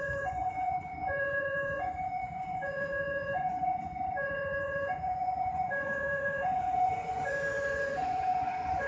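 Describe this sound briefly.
Railway level-crossing warning alarm sounding a steady two-tone signal, high and low tones alternating at an even pace, over the rumble of a passenger train's coaches running over the crossing.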